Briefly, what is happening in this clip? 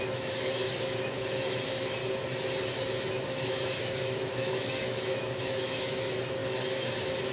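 Drum coffee roaster running mid-roast: a steady motor and fan hum over the rush of the drum.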